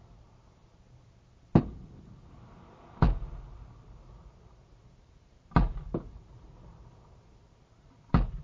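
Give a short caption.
Aerial fireworks going off at close range.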